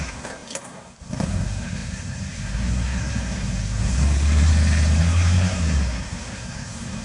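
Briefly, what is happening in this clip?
Jeep CJ5 engine crawling over rocks: low rumble that swells with short bursts of throttle and eases off between them, again and again.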